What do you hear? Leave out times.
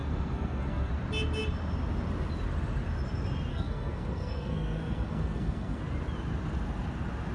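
Steady street traffic noise.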